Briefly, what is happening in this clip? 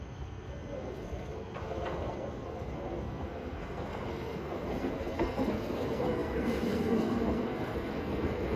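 JR East E259 series Narita Express electric train pulling in past at close range.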